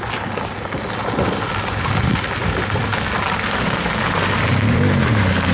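A half Saab car, cut off behind the front seats and running on a small rear caster wheel, driving on a gravel track: tyres crunching over gravel, growing louder as it approaches. From about five seconds in, its engine revs rise and fall.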